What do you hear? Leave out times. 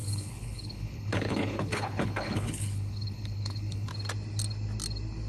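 Crickets chirping in a steady pulsing trill over a low hum.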